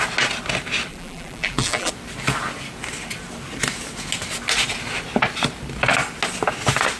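A sheet of printer paper being folded and creased by hand: faint, irregular crinkles and ticks as fingers press and smooth down a fold.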